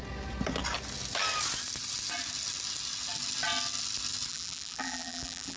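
A short knock, then about a second in a stick-welding arc strikes on a steel truck wheel rim and crackles and sizzles steadily.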